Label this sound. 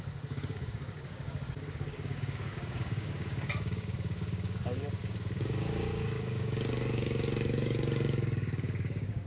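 motorcycle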